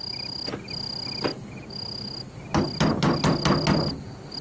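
Knocking on a wooden door: a few single knocks, then a loud quick run of knocks about three seconds in. Crickets chirp steadily behind it.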